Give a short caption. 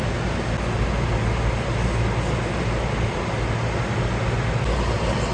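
Enoden electric train standing with a steady low hum and a few clicks.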